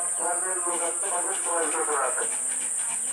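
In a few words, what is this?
voice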